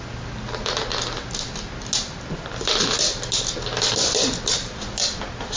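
A small dog's claws clicking and tapping on a wooden floor as it steps and turns. The clicks come irregularly and are busiest and loudest a little past the middle.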